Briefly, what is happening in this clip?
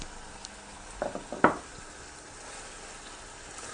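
Chicken masala sizzling in a non-stick frying pan, its liquid almost cooked off, as fried karela (bitter gourd) is tipped in and stirred with a metal spatula. A few sharp knocks of utensils on the pan come through the sizzle.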